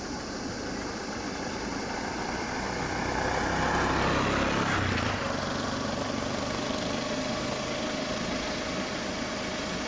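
Motor vehicle engines idling steadily. One engine grows louder and fades again about three to five seconds in.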